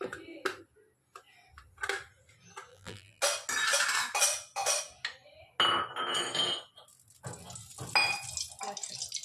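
An aluminium kadai and metal utensils knocking, clinking and scraping on a gas stove, with two longer rattling stretches in the middle. Near the end a steady hiss starts as cooking oil is poured into the pan.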